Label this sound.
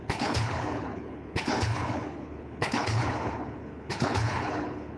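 pile driver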